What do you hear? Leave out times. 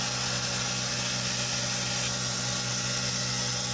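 Electric belt grinder switched on: its motor starts abruptly and runs steadily with a hum and the hiss of the abrasive belt.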